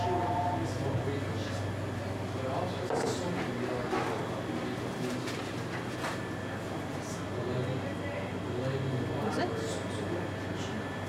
Audio of a barista making a cappuccino from start to finish. Recorded via boom mic in a small coffee shop in Charlotte NC.